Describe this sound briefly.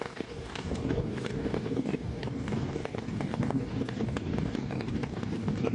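Kitchen knife chopping on a wooden cutting board, a quick run of sharp taps, over steady rain on the tent.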